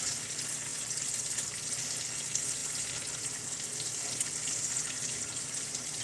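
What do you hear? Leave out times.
Crappie and bluegill fillets sizzling steadily as they pan-fry in a skillet, with a few faint ticks now and then.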